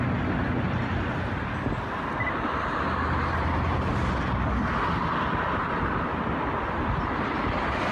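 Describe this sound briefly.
Distant train noise across a long arched viaduct.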